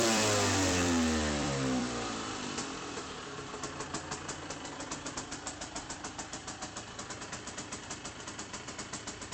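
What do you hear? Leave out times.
2002 Aprilia RS 50's 50 cc two-stroke single with an Arrow exhaust idling in neutral.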